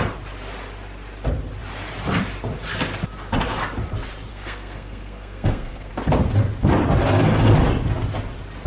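Heavy concrete countertop being set down and shifted on its wooden base: a string of knocks, bumps and scrapes, with the loudest cluster about two thirds of the way in.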